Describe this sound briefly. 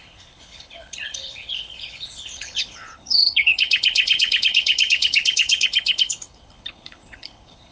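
Common nightingale singing: three long, loud phrases of fast repeated notes, with shorter notes and pauses between them.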